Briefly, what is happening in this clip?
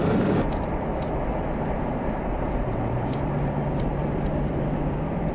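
Steady road and engine noise from inside a moving car on an icy interstate.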